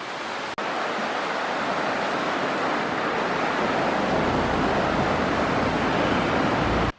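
Sea surf breaking and rushing against the shore, a steady roar that slowly grows louder, with a deep rumble joining in the second half. It cuts off suddenly near the end.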